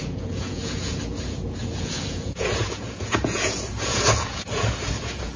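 Soft rustling and a few light knocks from clothes and small items being handled, most of them in the second half, over a low steady room hum.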